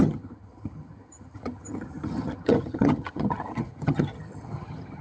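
Plastic retaining clips of a Ford Fiesta Mk6's lift gate trim panel popping loose as the panel is pried off. Two sharp snaps, the first just after the start and the second about two and a half seconds in, followed by a run of smaller clicks and rattles of the loosening plastic panel.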